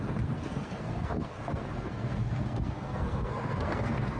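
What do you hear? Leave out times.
Gusty storm wind of an Adriatic squall (nevera) blowing hard across the microphone, with irregular buffeting thumps as the gusts hit.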